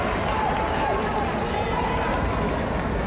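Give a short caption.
Echoing voices and shouts in an indoor volleyball arena, over a steady hall hubbub.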